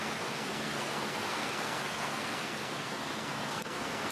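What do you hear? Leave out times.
Ocean surf breaking and washing up the shore: a loud, steady rush of waves and foam.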